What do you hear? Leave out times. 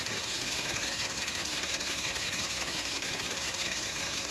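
Engine of a sand dredging pump running steadily, with the sand-and-water slurry splashing as it pours from the discharge pipe into the pit.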